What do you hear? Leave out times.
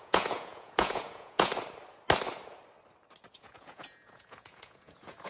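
Shots from a TISAS MAC 9 DS 9mm pistol, about a dozen in all, fired in quick pairs and rapid strings. Each shot rings out briefly afterwards.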